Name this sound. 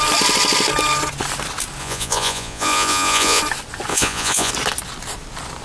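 sewing machine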